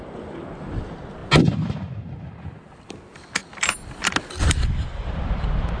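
A hunting rifle shot about a second in, then several sharp clicks of the rifle being handled, then a low rumble of wind on the microphone.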